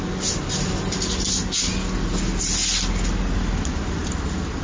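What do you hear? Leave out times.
Light handling noises as wires are prepared: a few short rustles and scrapes.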